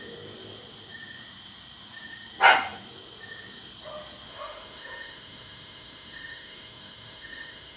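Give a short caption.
A dog barking in short bursts.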